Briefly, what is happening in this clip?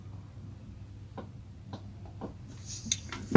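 Hands handling a sheet and papers on a craft desk: a few faint taps and clicks.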